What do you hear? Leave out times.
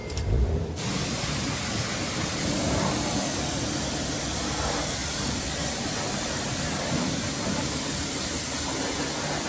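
Self-service car wash high-pressure lance spraying water onto a motocross bike.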